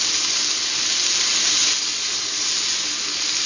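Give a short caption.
Thick slices of braised pork belly sizzling in a small grill pan over a wood-burning camp stove's open flames, a steady hiss while they are turned with chopsticks.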